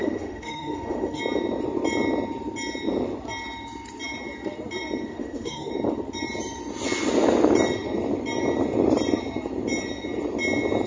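GE AC44i diesel-electric locomotives running as they come along at low speed, with a steady rumble. Over it a bell-like signal rings about three times a second throughout, and a brief louder rush of noise comes about two thirds of the way in.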